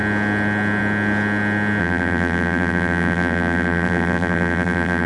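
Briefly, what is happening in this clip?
Steady electrical mains hum: a low hum with a ladder of higher tones stacked above it, unchanging at an even level throughout.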